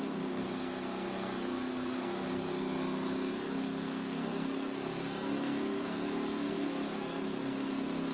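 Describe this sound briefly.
Detroit Diesel 12V71TA, a turbocharged two-stroke V12 diesel, running on an engine stand after startup and being revved.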